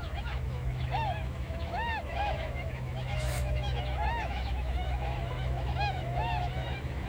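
A flock of Bewick's swans (tundra swans) calling: many short, arched calls overlapping one another without a break, over a steady low rumble.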